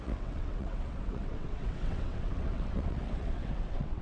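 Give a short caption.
Wind buffeting the microphone: a loud, steady low rumble with a rush of air above it.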